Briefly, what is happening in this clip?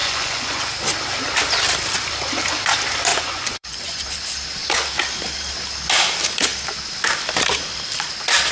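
A hoe blade chopping into stony earth.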